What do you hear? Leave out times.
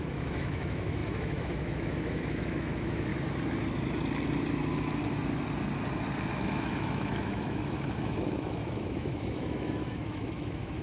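Engine of a kelotok river-taxi boat running steadily under way, heard from on board, with water and wind noise over it.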